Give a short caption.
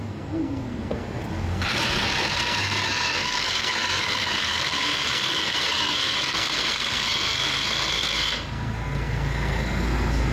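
Electric kitchen mixer grinder running in two long bursts with a steady high whine over the motor noise.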